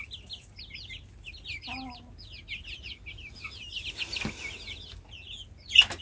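Young local-breed chickens peeping in a steady stream of short, high, falling chirps, with one lower cluck about one and a half seconds in and a brief louder sound near the end.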